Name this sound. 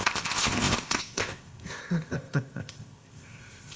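plastic packaging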